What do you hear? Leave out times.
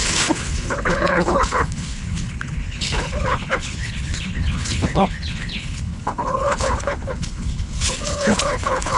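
Chickens clucking.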